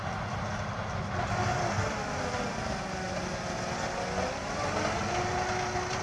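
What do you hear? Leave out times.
Heavy four-wheel-drive tractor's diesel engine running under load while its front-mounted rotary snowblower churns and throws snow.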